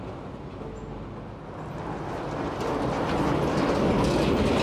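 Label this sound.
vehicle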